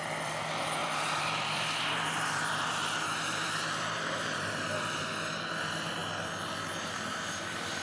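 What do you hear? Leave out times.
RC scale-model Eurocopter EC120 Colibri turbine helicopter in flight: a steady high turbine whine over the rotor noise.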